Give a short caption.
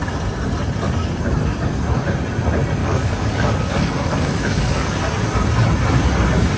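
Historic Lisbon electric tram running slowly, its steel wheels rolling on the rails with a steady low rumble and scattered clicks.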